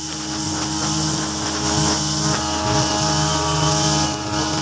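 Mitsubishi TU43 two-stroke brush cutter running steadily at working speed as its nylon-line head cuts grass, with a brief dip near the end.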